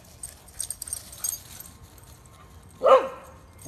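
A dog barks twice, about three seconds in and again a second later, each bark a short call falling in pitch.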